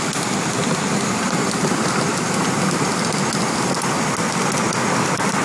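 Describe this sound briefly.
Steady low background rumble with a handful of faint sharp clicks scattered through it.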